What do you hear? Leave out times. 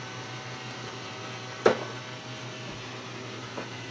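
Light knocks and taps on a wooden cat tree's hunting platform, about a dozen at irregular intervals, as toy mice are put into its holes and a cat paws at them. Under them runs a steady low electrical hum.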